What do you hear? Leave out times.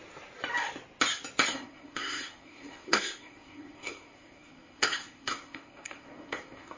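Knives and forks clinking and scraping on ceramic dinner plates as two people cut and eat their food: irregular sharp clicks with short scrapes between them.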